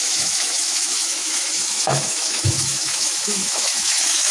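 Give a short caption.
Sliced onions and chillies sizzling in hot oil in a kadai while a metal perforated ladle stirs and scrapes them against the pan.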